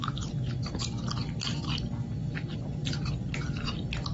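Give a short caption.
Gum being chewed close to the microphone: faint, irregular clicks and smacks.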